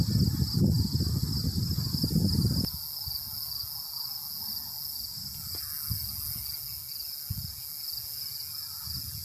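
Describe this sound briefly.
Steady chorus of insects, a rapid pulsing high trill like crickets.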